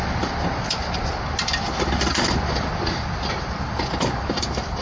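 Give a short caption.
Bell housing being worked loose and pulled off the back of an engine by hand: scattered metal clunks, knocks and scrapes over a low rumble.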